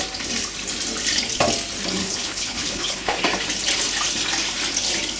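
Kitchen tap running into a stainless steel sink while a plastic washing-machine detergent drawer is rinsed and scrubbed under the stream, with a few short knocks as the drawer is handled.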